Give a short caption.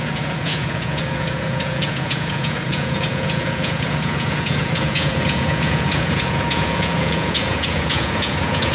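CC203 diesel-electric locomotive running at low speed past close by, its diesel engine droning steadily and growing a little louder as it draws level.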